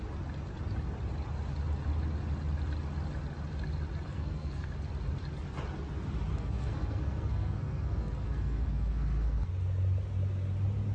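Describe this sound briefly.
Blue windscreen washer fluid pouring from a plastic bottle into a car's washer reservoir, over a steady low hum.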